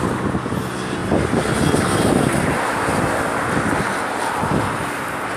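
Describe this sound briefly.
Road traffic passing close by.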